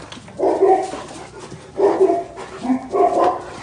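Dogs barking during rough play: about four short barks, roughly a second apart.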